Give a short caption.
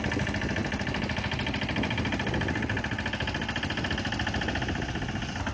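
Steeltrac 18 hp mini tractor engine running steadily with an even, rapid beat while the tractor pulls a rear-mounted tillage implement through the soil under load.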